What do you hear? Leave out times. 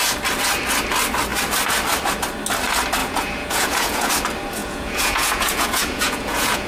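Silicone spatula spreading loose granola across a parchment-lined baking sheet: faint, scratchy rustling and scraping in many short strokes.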